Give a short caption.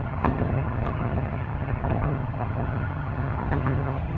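Diesel railcar running at speed on single track, heard from inside at the front: a steady low rumble of engine and running gear, with wheels clicking over rail joints now and then.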